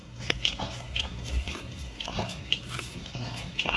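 French Bulldog licking a person's bare toes: quiet, irregular wet licking and mouth smacks, several a second.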